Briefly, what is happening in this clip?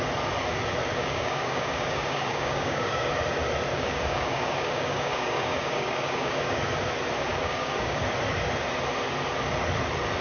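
Hand-held hair dryer switched on and running steadily, a constant rush of air with a faint whine, blowing heat onto an iPad's glass screen to soften the adhesive beneath it.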